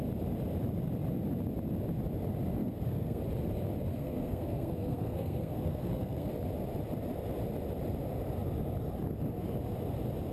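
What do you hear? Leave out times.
Loud, steady wind buffeting the microphone of a camera moving fast downhill, with skateboard wheels rolling on asphalt underneath.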